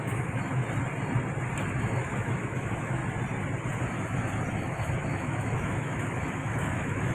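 Steady machinery drone with a strong low hum from MAN B&W auxiliary diesel generator sets running under load, heard in the engine control room.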